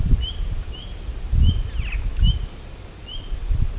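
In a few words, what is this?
bird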